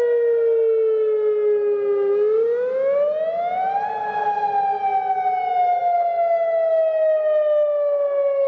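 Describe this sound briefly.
Civil-defence tsunami warning siren wailing, sounded for a major earthquake: its pitch rises quickly.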